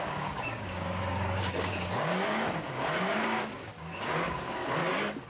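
Unlimited 4400-class rock-racing car's engine running steadily, then revved in several bursts from about two seconds in as the car crawls down over boulders.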